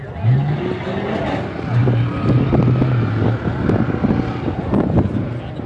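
Ultra4 off-road race car's engine revving as it climbs a boulder hill: the pitch rises about half a second in, then holds a steady drone through the middle, with scattered clicks and knocks along the way.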